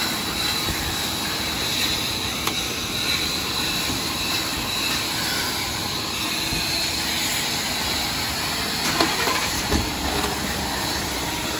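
Wet/dry shop vacuum running steadily with a faint whine, its hose vacuuming out a vehicle's interior.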